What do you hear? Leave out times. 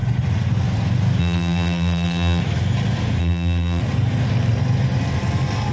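Auto rickshaw's small engine running under way.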